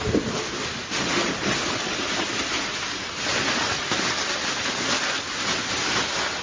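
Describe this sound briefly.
Plastic bubble wrap crinkling and rustling as it is grabbed and pulled out of a cardboard box packed with foam peanuts, in uneven surges of handling.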